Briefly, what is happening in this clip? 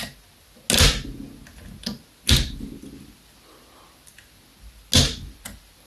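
Small screwdriver and bent steel pry tool clicking and scraping against the C-clip at the back of a DOM Sigma euro cylinder lock, while trying to get the clip off.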